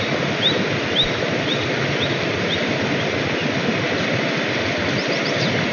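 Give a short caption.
Steady rush of the river.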